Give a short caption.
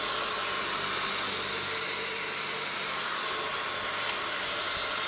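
Electric sesame grinding mill running steadily while it grinds sesame seeds into paste: a continuous motor hum with grinding noise.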